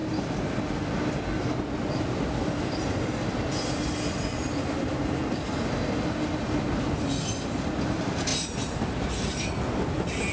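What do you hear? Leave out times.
Autorack freight cars rolling past on steel rails: a loud, steady rumble of wheels on track with a constant hum.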